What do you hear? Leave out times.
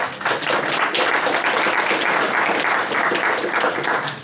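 Audience applauding, a roomful of hands clapping.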